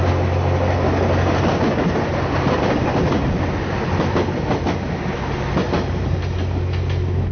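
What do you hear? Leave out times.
Steady low hum of a standing Kiite 87 series diesel-electric hybrid train (TWILIGHT EXPRESS Mizukaze) with its engines and on-board equipment running.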